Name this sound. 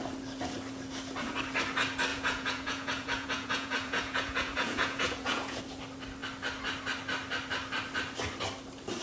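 dog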